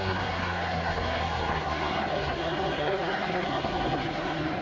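Hangkai 12 hp 169 cc two-stroke outboard motor running steadily at low speed in a test barrel of water, during its break-in run.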